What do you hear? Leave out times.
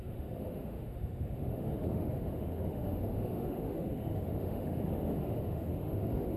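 Wind rushing over the camera microphone in paraglider flight: a steady low rumble that swells now and then.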